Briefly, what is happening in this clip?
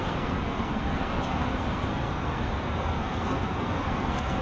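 Storm-swollen brook running fast over stones and tree roots, a steady rushing.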